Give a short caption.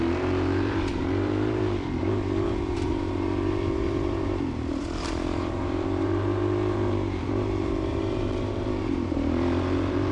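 A 400 cc single-cylinder dual-sport motorcycle engine running under way on a dirt trail, its revs rising and falling again and again as the throttle is worked.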